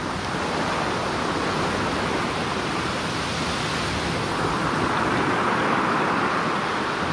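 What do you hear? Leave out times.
Ocean surf: a steady rush of waves breaking and washing that slowly swells and eases.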